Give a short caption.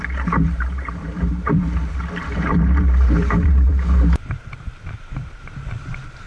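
Whitewater rushing and splashing around a moving canoe, with paddle strokes and occasional knocks against the hull.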